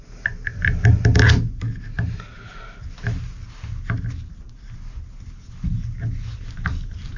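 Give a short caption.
Clinking and knocking of small metal tools and parts being handled: a string of separate clicks and clatters.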